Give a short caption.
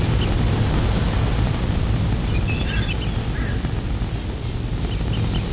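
Steady outdoor ambience with a low rumble.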